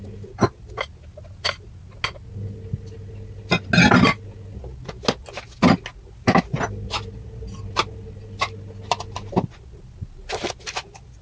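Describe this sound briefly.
Kitchen utensils and containers handled on a worktop: scattered clicks and knocks of glass and plastic being set down and moved.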